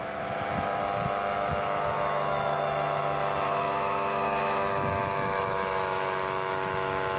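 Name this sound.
paramotor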